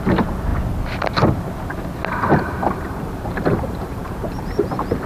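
Small boat rocking on a choppy river, water slapping the hull with scattered light knocks, and one sharp click about two seconds in.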